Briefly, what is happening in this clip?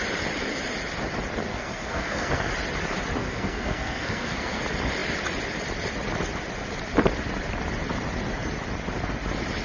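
Sea waves washing against a rocky shore with wind rumbling on the microphone, a steady rush throughout.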